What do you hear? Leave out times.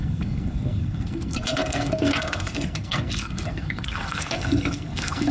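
Shallow floodwater splashing and trickling as a person handles fish in a metal bowl and wades, with many short, sharp splashes and drips.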